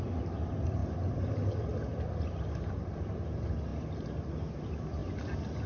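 Steady low rumbling noise, even throughout with no distinct events.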